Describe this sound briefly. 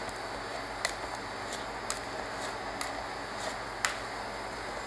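Metal spatula scrapers scraping and tapping on a frozen steel ice-cream-roll pan as ice cream is spread flat and scored into squares.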